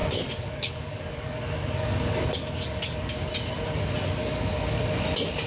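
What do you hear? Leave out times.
Street-food stall clatter: repeated clinks and knocks of dishes and cooking utensils over a steady low rumble.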